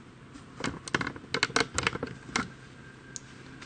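Hands handling a laptop: a quick run of light clicks and knocks, about eight in under two seconds, starting about a second in.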